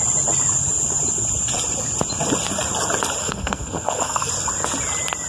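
Wooden canoe paddled through still floodwater: paddle strokes swishing in the water, with several sharp wooden knocks in the second half, over a steady high-pitched drone of forest insects.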